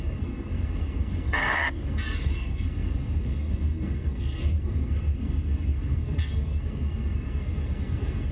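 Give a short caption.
Freight train cars rolling past at a grade crossing.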